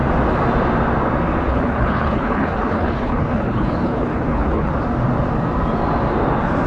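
Steady, even rumbling background noise of a large exhibition hall, with no distinct events.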